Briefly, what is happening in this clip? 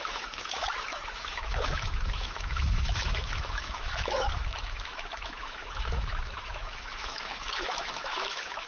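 Shallow rocky stream trickling, with irregular small splashes and sloshes as hands and feet move through the water.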